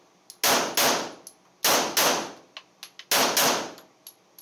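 ATI FXH-45 Moxie .45 ACP pistol fired in three quick double taps, the two shots of each pair about a third of a second apart, with one more shot right at the end, each shot ringing out in the indoor range. Light metallic ticks and brief high pings sound between the shots.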